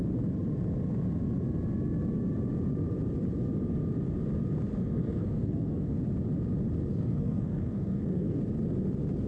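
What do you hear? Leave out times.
Suzuki GSX-S 1000's inline-four engine running at road speed under heavy wind rush on the camera microphone.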